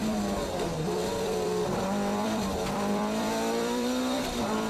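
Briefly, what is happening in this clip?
Competition car engine heard from inside the cabin, pulling in fourth gear.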